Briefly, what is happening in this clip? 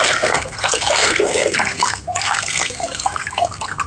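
Hands sloshing and swishing through thick muddy water in a plastic basin, in stretches of splashing with short pauses between.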